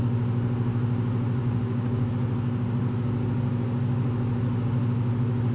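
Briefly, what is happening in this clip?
Steady low hum with no change in pitch or level.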